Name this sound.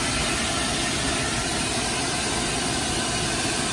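air blower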